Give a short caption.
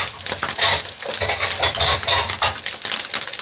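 Sausage slices frying in plenty of oil in a pan, the oil crackling and spattering in quick irregular pops.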